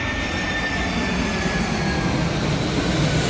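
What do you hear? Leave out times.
Loud jet airliner flying low overhead: a steady engine roar with a whine that slowly falls in pitch as it passes.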